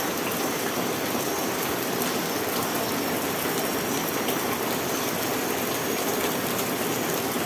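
Steady rain falling on a wooden deck and garden plants: an even hiss with scattered ticks of individual drops.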